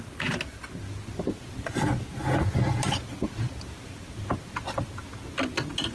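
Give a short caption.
Small irregular clicks and rustles of wires and plastic connectors being handled and plugged in at the speaker's circuit board.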